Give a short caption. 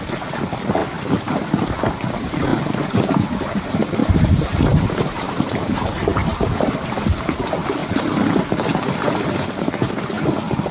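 Wind buffeting the microphone in uneven gusts over a steady outdoor hiss.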